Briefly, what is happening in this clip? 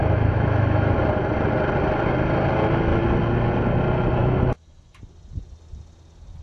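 Kawasaki Ninja 650R's parallel-twin engine running under way, heard from on board the moving bike, its pitch rising and falling with the throttle.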